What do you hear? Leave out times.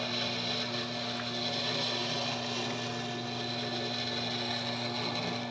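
Tormek T8 wet sharpening machine running: its motor hums steadily while the steel edge of a roughing gouge held in the jig grinds against the turning water-cooled stone.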